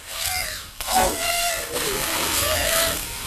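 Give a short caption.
FPV racing miniquad's electric motors and propellers whining, the pitch swooping up and down again and again as the throttle changes in freestyle flight.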